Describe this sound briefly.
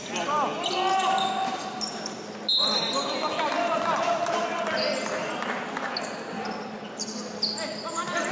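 Indoor basketball game in a large echoing hall: players shouting and calling to each other, and the ball bouncing on the wooden floor.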